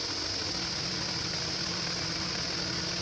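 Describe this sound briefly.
Band sawmill running, its blade cutting lengthwise through a trembesi (rain tree) log: a loud, steady high-pitched whine over the machine's hum.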